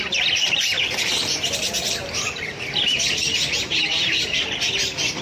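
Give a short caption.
A flock of budgerigars chattering: many quick high chirps and warbles overlapping without pause.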